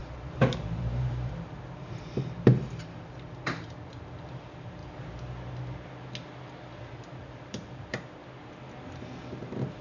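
Scattered sharp clicks and taps of an opened smartphone being handled and pressed with the fingers on a silicone repair mat, loudest about a half and two and a half seconds in, with a quick run of small clicks near the end, over a low steady hum.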